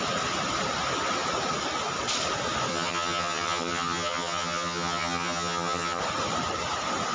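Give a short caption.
Steady hiss of rain and rushing water after a downpour.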